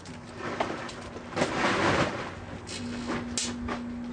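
Rustling and several knocks and clunks, loudest about two seconds in, like a person climbing into a vehicle and shutting its door. About three seconds in a steady low hum starts and keeps going: the microwave switched on by remote to cook the aerosol can.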